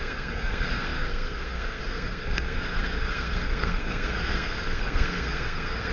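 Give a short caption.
Wind and road noise of a motorcycle riding along a highway.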